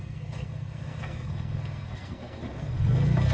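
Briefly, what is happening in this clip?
Third-generation Toyota 4Runner crawling over boulders, its engine running low and steady.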